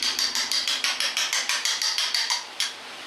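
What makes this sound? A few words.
chopsticks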